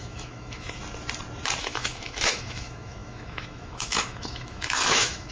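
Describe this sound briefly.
Clear plastic wrapping crinkling and crackling as it is peeled off a trading card by hand, in scattered small crackles.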